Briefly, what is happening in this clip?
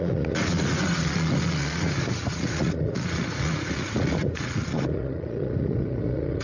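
Hero Xpulse 200 4V's single-cylinder engine running as the bike is ridden over a rough, muddy trail, heard from the rider's seat. The engine note rises and falls with the throttle.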